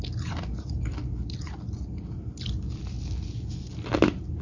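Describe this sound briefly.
Freezer frost crunching close to the microphone as it is bitten and chewed, in a steady run of crisp crunches.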